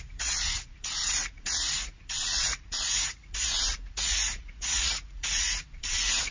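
Aerosol spray can of lacquer hissing in short bursts, about two a second, as the nozzle is pressed and released; the bursts stop about six and a half seconds in.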